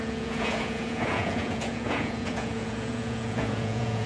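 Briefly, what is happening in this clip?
Concrete block production line machinery running with a steady electric and hydraulic hum.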